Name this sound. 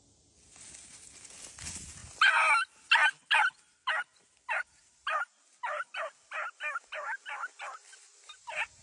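dog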